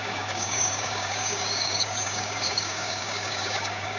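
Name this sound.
wood lathe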